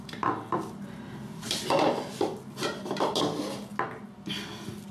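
Shaving brushes set down one after another on a hard countertop, their handles knocking against the surface in a series of sharp, separate clacks.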